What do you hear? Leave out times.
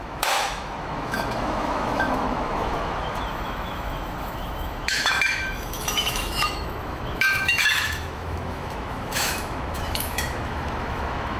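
Hammer blows breaking up a porcelain sink: irregular sharp knocks and cracks with clinking shards, over a steady low hum.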